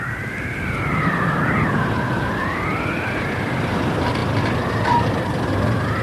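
A siren-like wailing, two tones gliding slowly up and down and weaving across each other, over the low running of a small car's engine as the car approaches and pulls up.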